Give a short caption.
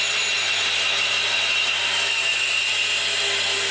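Band saw running with a steady motor hum while its blade cuts into a solid wooden block that is turned against it to saw a cone.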